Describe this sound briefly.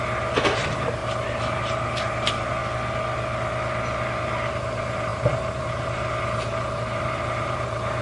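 A steady low hum with a couple of held tones, with scattered light taps and clicks as diced carrots are tipped into a pot on the stove.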